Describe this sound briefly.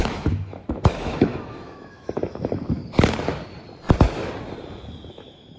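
Aerial fireworks going off: about six sharp bangs at uneven intervals.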